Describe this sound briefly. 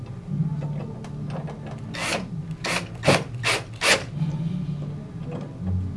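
Screwdriver driving small machine screws through a black metal plate into a metal mounting bracket.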